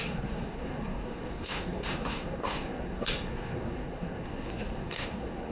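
A handful of faint, irregular sharp clicks from a steel torsion-spring hand gripper being squeezed and worked in the hand, its handles and spring clicking.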